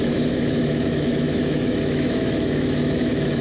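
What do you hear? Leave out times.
Engine of a small open boat running steadily while under way.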